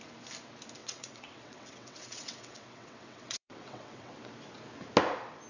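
Small clicks and taps of a glass measuring jug being handled on a table, then one sharp, loud knock about five seconds in.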